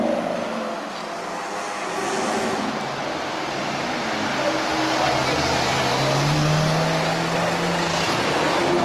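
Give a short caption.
High-performance car engines accelerating and passing on a city street over steady traffic noise.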